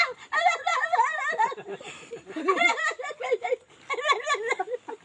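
A woman laughing and giggling in quick high-pitched bursts, mixed with wordless playful vocal sounds.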